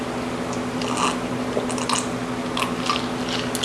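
Close-miked mouth sounds of a person chewing a mouthful of ramen noodles and egg: soft, scattered wet clicks about once or twice a second, over a faint steady low hum.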